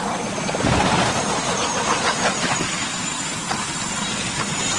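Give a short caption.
Turbine military transport helicopter running close by.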